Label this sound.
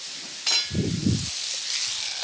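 frying pan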